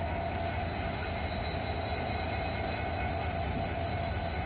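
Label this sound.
diesel locomotive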